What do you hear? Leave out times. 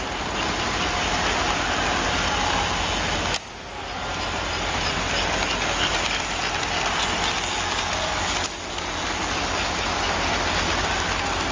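American Flyer S-gauge toy trains running on the layout: steady whirring of the locomotives' motors and gearing and the rattle of wheels on the track, over a low hum.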